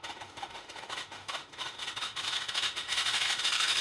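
Flour being sifted through a hand-held sieve onto a wooden table: the sieve is shaken in fast rattling strokes that get louder about two seconds in.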